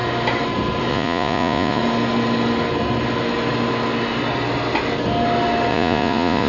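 Grand Rapids Model 560 surface grinder running: a steady machine hum from the wheel spindle and hydraulic system, with tones that switch in and out as the hydraulic wheel dresser traverses, and two light clicks.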